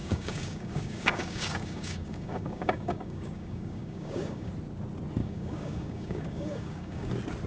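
Steady low hum of a stationary car running at idle, heard inside the cabin, with scattered rustles and small clicks of people shifting about and handling things.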